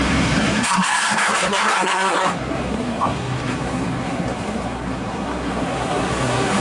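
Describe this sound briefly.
Scania semi-truck diesel engines running under load as the trucks pass.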